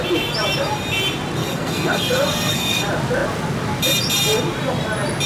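Busy city motorbike traffic running steadily, with horns honking several times: short toots and one held for about two seconds. Indistinct voices in the street.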